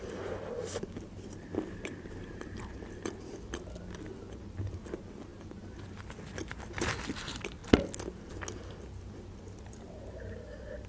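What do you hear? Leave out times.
Close-miked biting and chewing of pide, a Turkish flatbread with a minced-meat topping, with crisp crunches from the crust.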